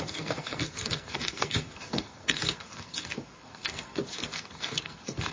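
Small irregular clicks and taps of a plastic spoon and fingers working in a plastic candy-kit tray, stirring a powdered candy mixture.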